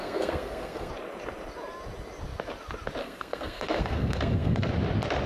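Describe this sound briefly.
Fireworks bursting.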